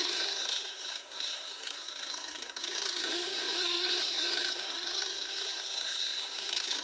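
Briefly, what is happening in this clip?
Wood lathe spinning a hickory handle while a hand-held turning chisel shaves it: a loud, steady rasping hiss of wood being cut over the hum of the running lathe.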